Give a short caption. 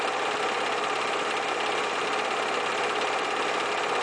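A small machine running steadily with a fast, even clatter.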